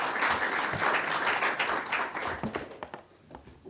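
Audience applauding: many people clapping together, thinning out in the last second or so into a few scattered claps.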